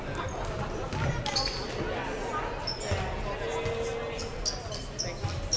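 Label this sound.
basketball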